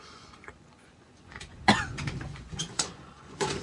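A man gagging and coughing on a mouthful of peanut butter, close to retching: quiet at first, then a sudden loud gag about two seconds in and a few shorter coughs near the end.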